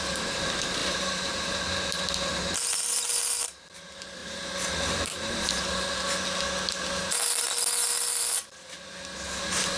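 Wire-feed (MIG) welder laying two short tack welds on a bare-steel pipe joint: each is a burst of arc crackle about a second long, the first about two and a half seconds in and the second near the end. A steady hum runs underneath.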